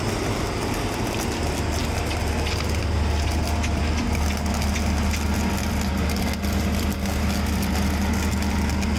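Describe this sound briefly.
Holland mobile flash butt rail welder flashing a rail joint: a continuous dense crackling as the rail ends arc and throw sparks, over the machine's steady running.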